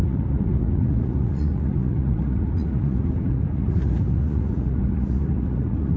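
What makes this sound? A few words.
car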